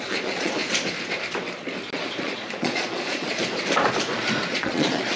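One-gallon jug of honey and cold brew coffee shaken hard by hand to mix it for mead, the liquid sloshing and knocking in quick, uneven strokes, several a second.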